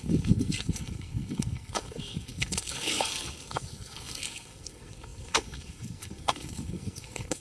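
Feet squelching and sloshing through deep, wet mud, step after step, with scattered sharp wet clicks and a short hiss about three seconds in.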